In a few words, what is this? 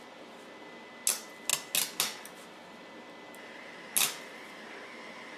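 welder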